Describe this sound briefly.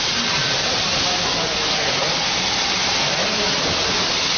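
Deckel Maho DMC 104 V linear vertical machining center running.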